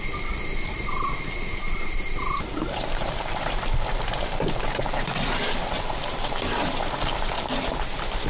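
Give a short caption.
Jackfruit seed curry sizzling in an iron kadai over a wood fire.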